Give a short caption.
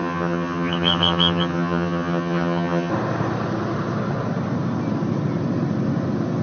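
Steady hum of an engine running at the drilling rig.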